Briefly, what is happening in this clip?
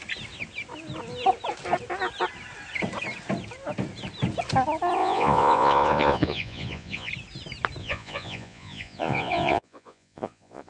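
A flock of chickens clucking and calling, with many short, quick high calls over lower clucks.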